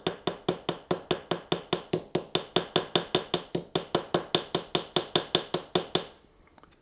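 Small round-faced hammer tapping rapidly and lightly on the end of a bronze wire rivet set through copper sheet on a bench block, about six ringing metal taps a second, spreading the wire end to form the rivet head. The tapping stops about five and a half seconds in, followed by a single short knock near the end.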